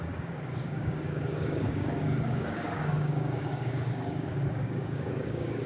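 A low, steady engine hum that grows a little louder about half a second in and then holds.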